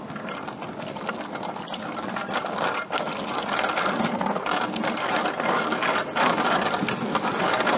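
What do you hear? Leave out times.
A bicycle rattling as it is ridden, picked up by a camera carried in its wire basket.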